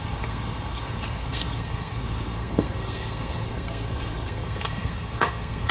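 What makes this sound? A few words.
hammer handle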